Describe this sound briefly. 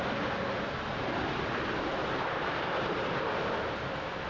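Loud jet engine noise from a Boeing 787-9 airliner's GEnx turbofans as it rolls out after landing on a wet runway, spoilers raised. The noise swells and eases several times.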